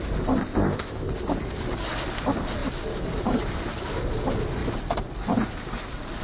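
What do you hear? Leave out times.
Heavy rain hitting the storm-chase vehicle in many sharp individual drop impacts, over a steady low rumble of the thunderstorm.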